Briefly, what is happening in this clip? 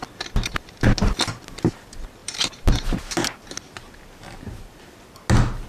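Plastic LEGO bricks being handled with metal tweezers and pressed together on a tabletop: irregular small clicks, taps and rattles, with a few louder knocks.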